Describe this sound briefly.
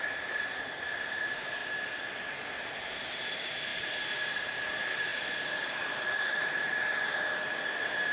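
Mitsubishi F-2 fighter's single F110 turbofan running at low taxi power: a steady, high-pitched jet whine over a rushing hiss.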